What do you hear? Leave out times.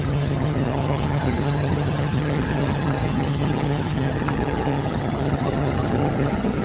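Steady urban outdoor ambience: a low, even rumble of road traffic and idling vehicle engines.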